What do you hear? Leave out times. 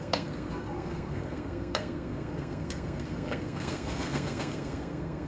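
Cat eating dry food from a stainless steel bowl.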